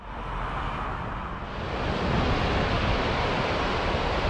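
Steady rushing noise of wind on the microphone over the whitewater rapids of the Niagara River far below. It cuts in after a brief gap and grows louder about two seconds in.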